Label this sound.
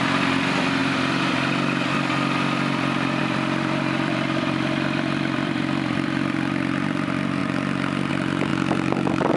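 motorcycle exhaust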